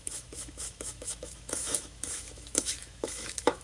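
Sticky homemade shaving-cream slime being kneaded and pulled from a bowl by hand: a run of small wet clicks and squelches, with two louder snaps near the end, over a steady low hum.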